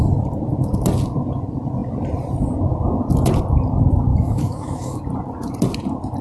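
Magnet-fishing rope being hauled in hand over hand: faint rubbing and squishing of the rope, with three sharp clicks spaced a couple of seconds apart, over a low steady rumble.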